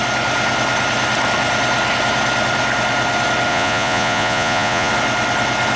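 Heavy diesel engine idling steadily, with a constant whine over the low drone.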